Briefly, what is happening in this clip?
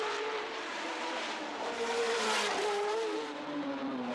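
1977 Formula One cars racing past, the Ferrari 312T2's flat-12 and the Wolf WR1's Cosworth DFV V8, engines revving hard. The engine pitch climbs and drops repeatedly as the cars accelerate, change gear and pass.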